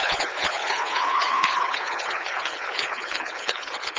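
Audience applauding: dense, steady clapping from many hands. One drawn-out call rises and falls above the clapping between about one and two seconds in.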